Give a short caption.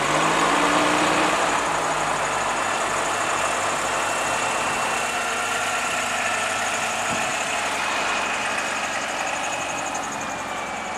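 Diesel engines of vintage buses driving past one after another.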